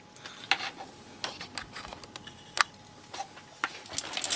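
Handling noise from a circuit board and a small metal tool: scattered light clicks and ticks, with a short scraping rustle near the end.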